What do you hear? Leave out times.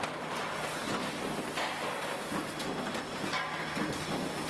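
Waterbury 450 four-station progressive die hot former running: continuous dense mechanical clatter with rapid, repeated metallic knocks as hot round bar is cut off, forged into hex nuts and pierced.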